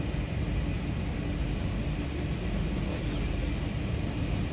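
Steady cabin noise inside an Airbus A380 on the ground: a low rumble with a faint steady hum and a thin high whine.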